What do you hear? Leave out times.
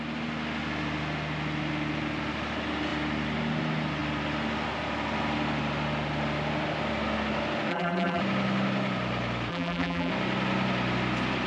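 Unimog expedition truck's diesel engine pulling at low speed along a rough bush track, its note stepping up and down with the throttle and growing louder as the truck draws close.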